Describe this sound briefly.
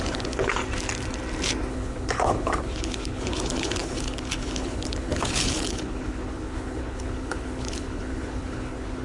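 Hands handling a power-supply circuit board and its wires inside a metal case: scattered small clicks, knocks and rustles.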